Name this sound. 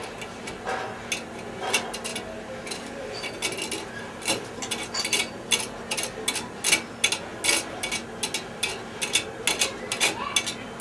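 hand tool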